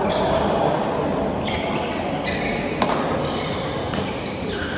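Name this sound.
badminton racket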